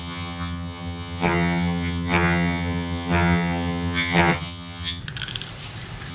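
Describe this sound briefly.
Aerosol spray-paint can hissing in three bursts as orange graffiti strokes are laid on a wall.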